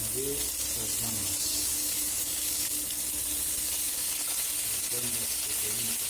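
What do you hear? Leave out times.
Diced onion and broccoli sizzling in olive oil in a non-stick frying pan, stirred and scraped with a wooden spatula so they don't burn.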